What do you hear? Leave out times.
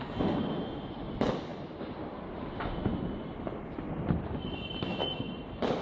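Many fireworks and firecrackers going off: a continual rumble and crackle of distant bursts.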